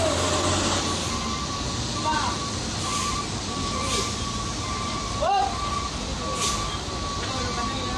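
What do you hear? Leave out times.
A heavy truck's engine running hard at low speed, with a reversing beeper sounding and men's voices calling out.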